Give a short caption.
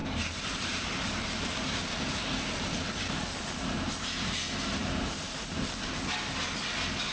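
Pressure washer running with a steady motor hum.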